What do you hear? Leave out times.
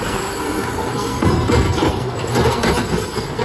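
Peterbilt 520 refuse truck's engine running steadily while its hydraulic side-loader arm works, with scattered clattering knocks from the arm and carts.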